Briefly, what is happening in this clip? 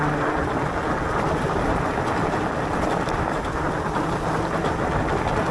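Electric mountain bike ridden along a gravel road: steady rumble of tyres on gravel and wind on the microphone, with a faint hum from the bike's motor that comes and goes.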